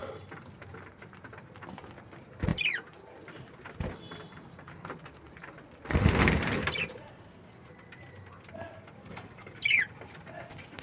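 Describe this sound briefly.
Budgerigars pecking seed from a dish, with scattered faint clicks and a few short chirps.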